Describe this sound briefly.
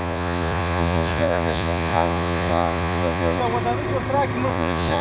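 Bulldozer's diesel engine running with a steady low drone, under men's voices.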